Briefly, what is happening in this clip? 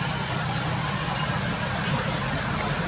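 A steady low rumble under an even hiss, with no distinct calls or knocks.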